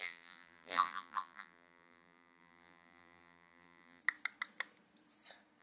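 A handful of short, sharp clicks in two bunches: a few about half a second in, then four quick clicks a little over three and a half seconds in.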